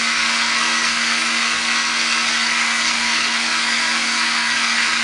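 Cordless drill-driver running steadily as it backs a screw out of an RC crawler's chassis, stopping near the end.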